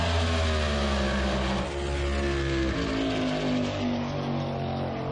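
Drag-racing car engine running loudly, its pitch falling in steps over the second half.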